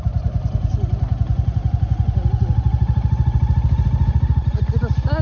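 Royal Enfield Bullet's single-cylinder engine running at low speed on a rough gravel track, a rapid, even thump that gets a little louder about a second in.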